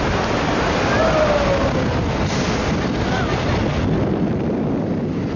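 Wind buffeting the microphone over a dense roar of city street noise and traffic; the hiss eases somewhat near the end.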